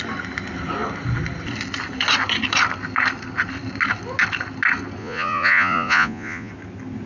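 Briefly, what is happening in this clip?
A small metal fork clicking and scraping against a miniature aluminium pot as Maggi noodles are stirred in it, in two spells of quick taps and scrapes.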